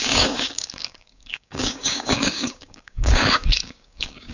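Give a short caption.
Close-miked eating: repeated bites and wet chewing, some of it crisp, in irregular short bursts with brief pauses.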